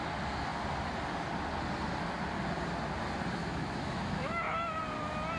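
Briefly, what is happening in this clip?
Steady traffic noise of heavy trucks and cars passing on a busy road, with a low diesel engine hum.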